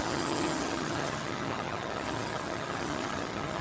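Single-wire chain link fence making machine running: a steady mechanical din of its motor, shafts and wire-weaving gear, with a faint steady hum in it.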